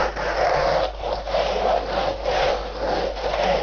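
Toothed rasp float scraping back and forth over Rockwool stone-wool facade insulation slabs, in steady strokes about twice a second, sanding the uneven slab joints flat.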